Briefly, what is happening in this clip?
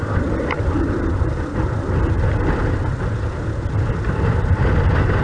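Steady wind buffeting the camera microphone: a low rumble with a thinner hiss above it, rising and falling a little in strength.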